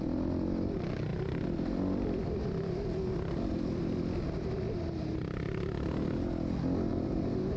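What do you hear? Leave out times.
ATV engine running while riding a trail, its pitch rising and falling as the throttle is opened and eased off.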